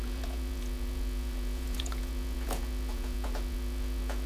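Steady electrical mains hum on the recording, with a few faint clicks and one sharp click near the end.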